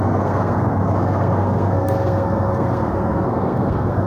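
Steady outdoor background noise with a low hum, and no distinct event.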